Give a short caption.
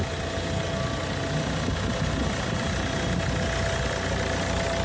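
A 2008 Hyundai i30's diesel engine idling in the open engine bay.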